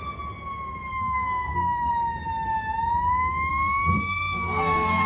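Fire engine siren wailing on a 2010 Pierce Arrow XT pumper, sliding slowly down in pitch and then back up. About four and a half seconds in, a deeper horn joins, over the low rumble of the truck's engine.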